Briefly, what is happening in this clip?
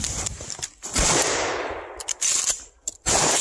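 Loud rustling and scraping of clothing against the microphone.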